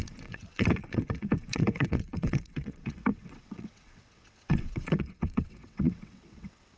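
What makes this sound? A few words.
camera bumps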